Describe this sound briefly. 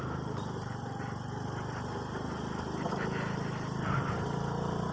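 Motor scooter's small engine running steadily as it rides along a rough gravel dirt track.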